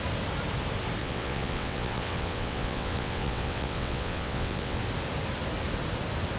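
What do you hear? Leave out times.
Steady, loud rush of water, an even continuous noise without breaks.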